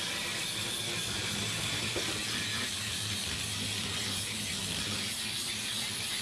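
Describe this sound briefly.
Electric angle grinder with a cut-off disc cutting through the steel windshield pillar of a Nissan Hardbody pickup cab, running steadily.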